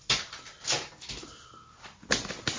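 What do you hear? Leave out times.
A few faint, scattered light knocks and taps.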